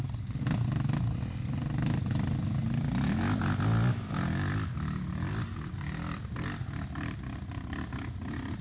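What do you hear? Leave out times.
Quad bike engines running and revving close by as the machines pull away up a steep dirt climb.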